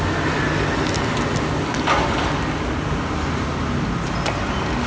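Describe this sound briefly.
A vehicle engine running steadily with a low hum, with a few sharp knocks over it.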